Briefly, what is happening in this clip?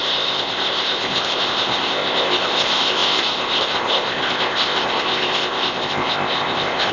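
A Vulkan (volcano) fountain firework burning and spraying sparks.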